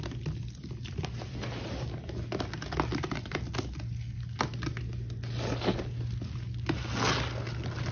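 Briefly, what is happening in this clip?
Natural sponges squeezed and kneaded in thick, foamy Ajax scouring-powder paste, squelching with an irregular crackle of bursting bubbles.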